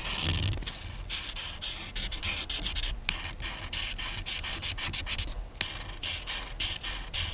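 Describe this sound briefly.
Colouring strokes on paper: a colouring tool rubbed quickly back and forth across a page in short scratchy strokes, with a few brief pauses.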